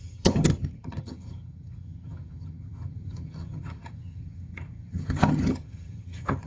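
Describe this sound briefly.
Scattered knocks and clatter of objects being handled on a wooden workbench.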